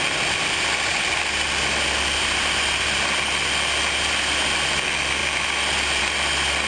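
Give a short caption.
Radio-controlled model helicopter's motor and rotor heard from a camera mounted on the helicopter in flight: a steady high whine over a low hum.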